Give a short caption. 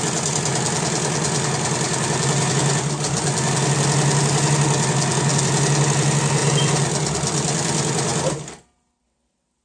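Janome electric sewing machine running steadily at a fast stitching rate as it sews a straight seam through fabric.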